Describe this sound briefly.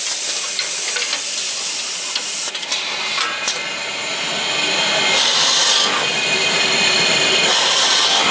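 Automatic brake lining drilling machine drilling holes in curved brake linings.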